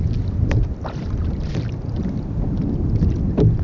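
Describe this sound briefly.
Wind rumbling on the microphone.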